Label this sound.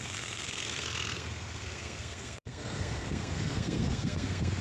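wind noise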